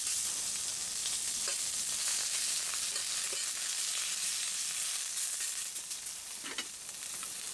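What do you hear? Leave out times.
Beef and green onion pieces sizzling in a carbon steel frying pan, a steady hiss of frying. A few light clicks come from tongs touching the pan as the meat is laid in and turned.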